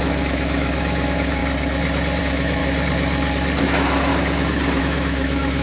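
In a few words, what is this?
engine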